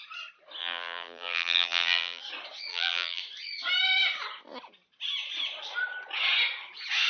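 Blue-fronted Amazon parrot calling: a run of raspy squawks and chattering calls, with one clearer, more tuneful call about three and a half seconds in.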